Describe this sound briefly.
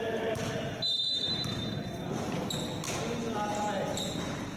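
Basketball bouncing on an indoor court amid players' shouted calls, echoing in a large sports hall.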